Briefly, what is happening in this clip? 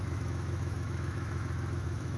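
Nissan RB20E straight-six engine idling steadily, a deep, even hum with no revving.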